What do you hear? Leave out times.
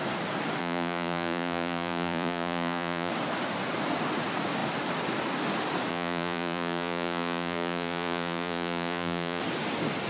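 Swollen river rapids, white water rushing hard over and between boulders after heavy rain.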